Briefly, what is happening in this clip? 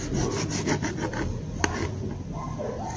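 Small kitchen knife sawing through a tomato on a wooden cutting board, in three short runs of quick back-and-forth strokes.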